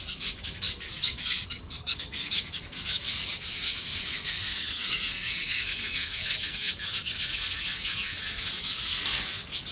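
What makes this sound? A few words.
birds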